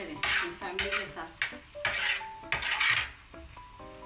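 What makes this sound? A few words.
spatula on griddle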